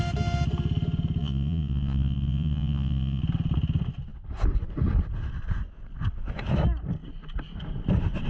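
Trail motorcycle engine running with an even, steady beat at low revs for a few seconds. It then gives way, about three and a half seconds in, to a run of irregular loud thumps and rattles.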